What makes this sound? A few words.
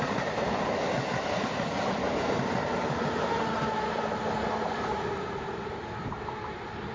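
train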